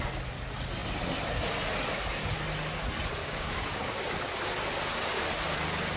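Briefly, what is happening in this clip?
Small waves washing onto a sandy beach, swelling and easing, with wind gusting on the microphone.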